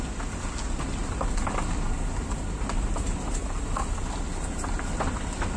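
Outdoor ambient noise: a steady low rumble and hiss with scattered light clicks and ticks.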